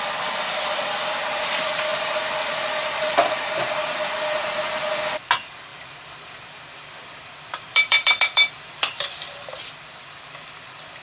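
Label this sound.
cooking pot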